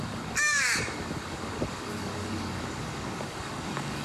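A crow cawing once, a single harsh call a little after half a second in, over a low steady background rumble.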